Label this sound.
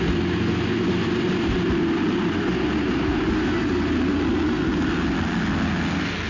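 motorcycle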